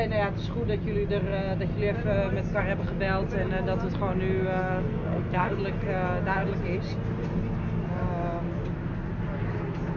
Amsterdam, Nederlands - Veer Buiksloterweg ferry
Het Ij, Veer Buiksloterweg. Crossing the river using the ferry. A person is phoning just near, with a strong voice.